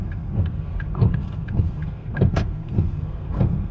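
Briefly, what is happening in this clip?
Road and tyre noise inside a car cabin on a wet road.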